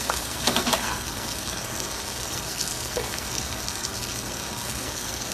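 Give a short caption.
Butter sizzling in a hot square copper-coloured nonstick frying pan, with a couple of light knocks.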